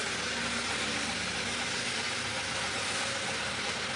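Compressed-air paint spray gun hissing steadily as it sprays paint onto a car's front bumper, with a low motor hum underneath.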